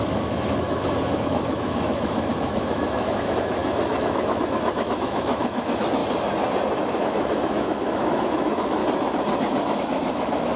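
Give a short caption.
Freight train led by CSX diesel locomotives drawing closer, its engine rumble rising.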